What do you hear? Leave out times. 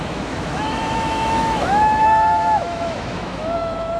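Steady road traffic noise with wind on the microphone.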